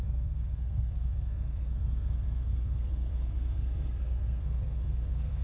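A swapped-in 2017 GM Gen V V8 idling in a 2004 Jeep Wrangler LJ: a steady, even low rumble.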